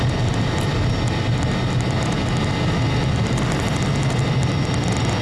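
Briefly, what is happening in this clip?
Corporate jet's Honeywell TFE731 turbofan engines at high power during the takeoff roll, heard from inside the cabin: a steady loud rumble with a constant high turbine whine.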